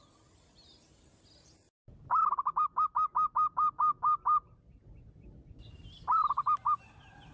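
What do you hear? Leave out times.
Zebra doves (local perkutut) cooing back and forth, several birds answering one another.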